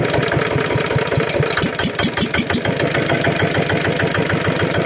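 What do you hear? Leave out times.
Kubota ER65 single-cylinder diesel engine running.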